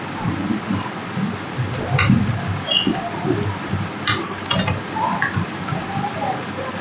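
Computer keyboard typing: an irregular run of soft key thuds, with a few sharper clicks about one and a half, four and four and a half seconds in.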